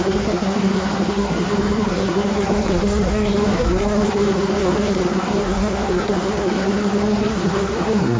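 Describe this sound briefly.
Honeybees buzzing at an open hive.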